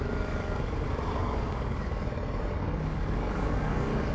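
BMW G310 GS single-cylinder motorcycle engine running at low speed in slow, dense traffic, under a steady low rumble of wind and road noise.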